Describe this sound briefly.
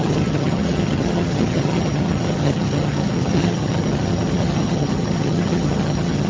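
DJI Phantom 2 quadcopter's four T-Motor MN2214 brushless motors and propellers running in a near hover: an even, loud buzzing hum at a steady pitch, heard close up from the airframe.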